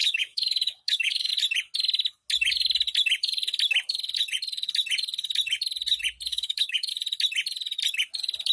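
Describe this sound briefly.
A prenjak calling in a fast, harsh chatter of rapidly repeated notes. It comes in long bouts broken by a few short pauses.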